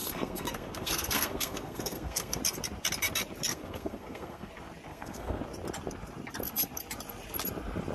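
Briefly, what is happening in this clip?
Heavy diesel machinery, an excavator working beside a dump truck, running steadily.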